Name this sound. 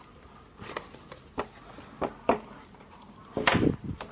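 knocking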